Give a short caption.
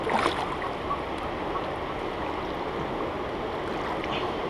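Shallow river water rushing over rocks and around the legs, a steady rush with a few brief splashes.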